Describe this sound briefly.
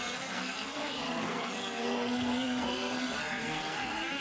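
Several fifth-scale gas RC trucks racing, their small two-stroke engines buzzing and revving up and down. The pitches waver and overlap as the throttles open and close.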